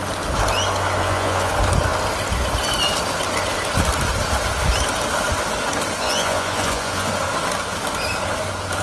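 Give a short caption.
Aster gauge 1 live-steam model of a Union Pacific FEF 4-8-4 running notched up (short cut-off, at speed) with a freight train, steam hissing as it approaches and passes, with the freight cars' wheels rolling on the track behind.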